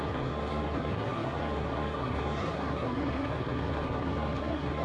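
Pilot boat's engine running steadily: a low, even drone with a constant hum.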